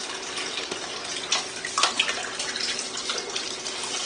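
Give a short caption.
Kitchen faucet running in a steady stream into a partly filled sink, the water splashing lightly around a bathing baby.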